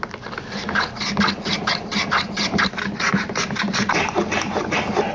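Small hand plane taking quick, short strokes across wood, a rapid series of brief shaving scrapes, trimming a CA-glued wood patch flush with the board's corner.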